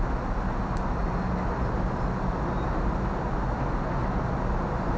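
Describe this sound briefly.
Steady low rumbling background noise with no single sound standing out.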